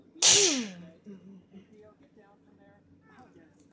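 One loud sneeze about half a second in: a sharp burst of breath followed by a falling voiced sound, fading within about a second.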